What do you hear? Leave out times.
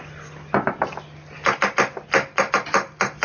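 Metal spoon clinking against a glass jar and a plate as starch is scooped out and tapped off. There are a few single clinks.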